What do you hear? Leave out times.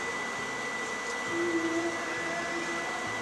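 Steady mechanical hum and hiss of a fishing boat's engine running.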